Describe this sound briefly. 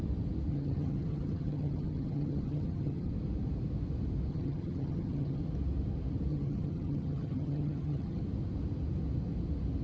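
Steady low rumble of engine and airflow noise inside the cabin of an Airbus A320neo on final approach, heard at a window seat beside the engine, with a faint steady high tone over it.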